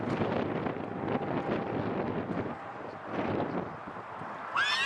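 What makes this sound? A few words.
horse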